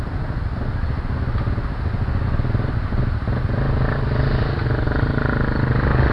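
Motorcycle engines idling in city traffic as a steady low rumble, growing a little louder near the end.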